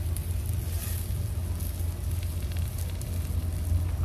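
Skewered cobia steaks and a cast-iron skillet of Brussels sprouts sizzling on a grate over the coals of a wood fire, with faint crackles from the fire. A steady low rumble runs underneath.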